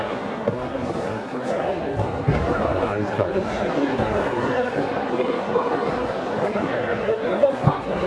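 Indistinct voices of spectators and coaches echoing in a large sports hall, with a few dull thuds of grapplers' bodies hitting the mats, the heaviest about two and a half seconds in as one is taken down.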